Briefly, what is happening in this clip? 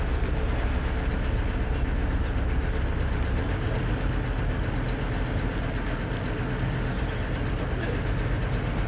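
Motorboat engine running steadily at low speed.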